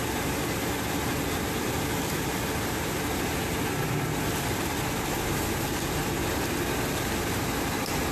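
Steady low rumble of the stove heating a pan of fish and radish soup, with a slight swell about four seconds in.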